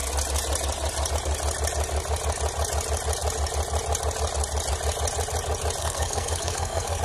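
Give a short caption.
Rolls-Royce Phantom III 7.3-litre overhead-valve V12 engine just after starting.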